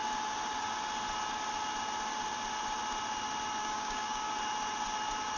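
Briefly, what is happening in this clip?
Food processor motor running steadily with a constant whine while it mixes a dough. Light metallic clinks of a spoon and whisk against a steel saucepan come through at times.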